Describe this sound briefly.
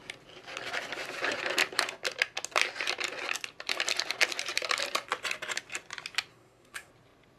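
A foil seasoning packet crinkling as it is squeezed and shaken, its dry flakes pattering into an instant-noodle cup.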